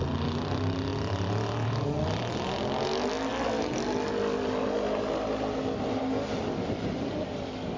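Two drag-racing cars launching from the start line about two seconds in and accelerating hard down the strip side by side, the engine note climbing as they pull away.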